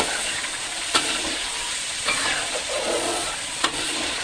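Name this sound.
frying food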